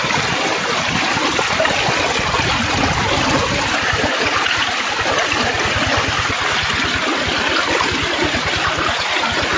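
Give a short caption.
A small stream flowing: a faint, steady rush of water.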